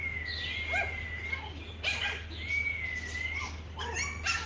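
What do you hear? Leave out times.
Toy Pomeranian puppies yapping in short high-pitched barks and yelps.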